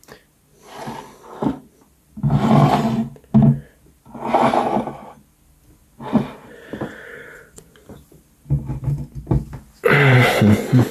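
A man's breathing and wordless voice sounds in about six short bursts with quiet gaps between them, the last and loudest near the end.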